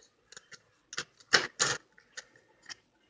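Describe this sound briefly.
Scissors snipping through a sheet of clear plastic: a string of short, irregular snips and crackles of the plastic.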